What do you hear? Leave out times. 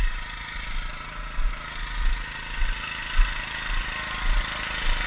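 Footsteps thudding at an even walking pace, fading out.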